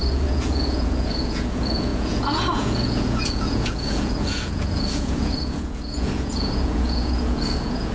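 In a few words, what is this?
cricket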